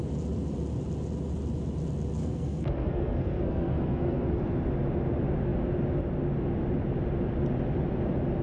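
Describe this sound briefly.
Steady drone of engine and airflow noise inside a jet airliner's cabin in cruise flight.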